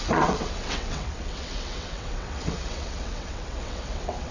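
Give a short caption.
Handling sounds of a clay bowl and pottery tools on a potter's bench.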